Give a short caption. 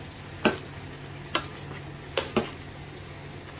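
Cooking utensil stirring a pot of boiling soup, knocking against the pot in about ten sharp, irregularly spaced clinks, over a steady low hum.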